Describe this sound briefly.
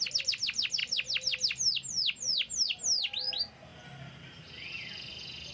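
Domestic canary singing energetically in long, fast trills of rapidly repeated high sweeping notes, phrase after phrase with short pauses between.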